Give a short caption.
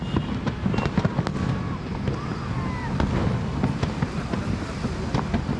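Aerial shell fireworks bursting one after another: frequent sharp bangs over a constant crackling rumble of many distant and near shots.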